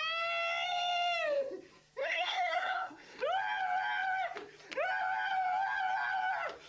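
A nonverbal autistic young man screaming in distress: four long, high-pitched cries with short breaks for breath between them. Each cry jumps up sharply and is then held at one pitch.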